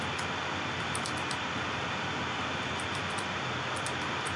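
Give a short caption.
Computer keyboard keys clicking at irregular intervals as code is typed, over a steady background hiss.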